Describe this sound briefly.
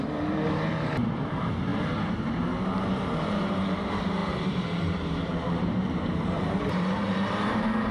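Several pre-1980 banger racing cars' engines running together, pitches rising and falling as they rev and lift off in the pack.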